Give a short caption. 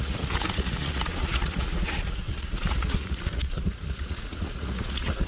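Mountain bike riding fast down a dirt trail: tyres on dirt with the bike rattling and knocking over bumps, under heavy wind rumble on the camera microphone.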